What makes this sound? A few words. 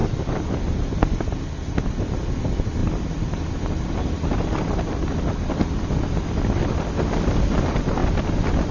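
wind noise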